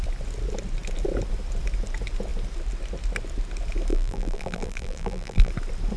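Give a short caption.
Underwater sound picked up by an action camera in its waterproof housing.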